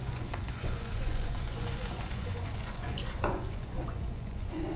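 A spatula stirring watery green-onion and tomato gravy in a kadai over a gas flame: scattered scrapes and taps of the spatula against the pan over a steady hiss of the heating liquid.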